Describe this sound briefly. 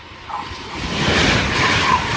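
Trenitalia ETR 485 Frecciargento tilting electric train passing at speed.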